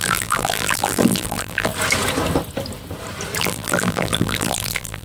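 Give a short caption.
Water sloshing and splashing in irregular bursts as a smartphone is moved about in a shallow sink.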